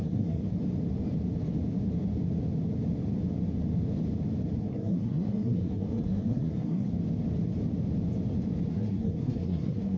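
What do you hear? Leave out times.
Steady cabin noise of an Airbus A320 airliner in flight, heard from a window seat: engine and airflow noise, an even, low-pitched rush that neither rises nor falls.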